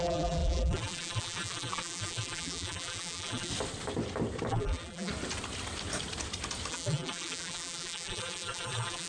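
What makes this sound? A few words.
hand dryer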